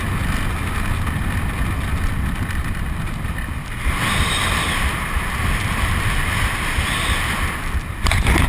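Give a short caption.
Wind rushing over the microphone of a bike-mounted camera, with tyre and road rumble, as a mountain bike descends a paved road at speed.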